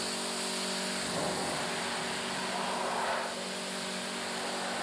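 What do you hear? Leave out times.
Pressure washer running steadily: a constant motor hum under a continuous hiss of spray, with a few brief swells as the spray moves.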